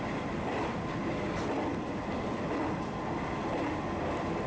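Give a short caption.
JR 185-series electric multiple unit heard from inside the driver's cab while running at speed: steady, loud motor and wheel-on-rail noise.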